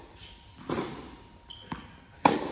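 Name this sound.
tennis racket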